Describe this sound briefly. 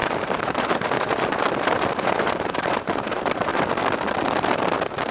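Steady wind rush and road noise from a motorcycle cruising at highway speed, heard through a camera mounted on the bike, with wind buffeting the microphone.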